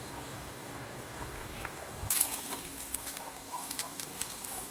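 Dry grass and twigs crackling and rustling under hands working at ground level, starting about two seconds in as scattered small clicks and crackles.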